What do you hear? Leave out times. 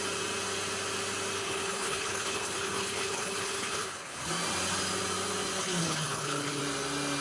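Dirt Devil Vision Wide Glide bagless upright vacuum cleaner starting up and running steadily, its motor giving a steady high whine over a lower hum.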